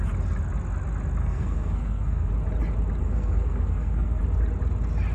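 Wind rumbling on the microphone, a steady low buffeting noise, with a few faint high chirps near the end.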